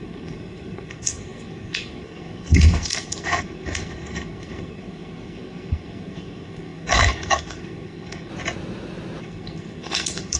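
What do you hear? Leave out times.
Scattered crinkles, clicks and taps of clear plastic being handled.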